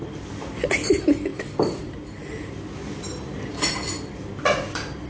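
China plates, saucers and cups being set down on a table: a few light knocks and clinks spread out, some with a short ringing.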